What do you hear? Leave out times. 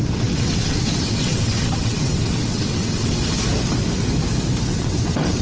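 Frozen Alaskan sockeye salmon fillet sizzling in olive oil in a frying pan.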